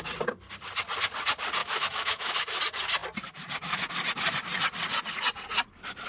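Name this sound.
hand saw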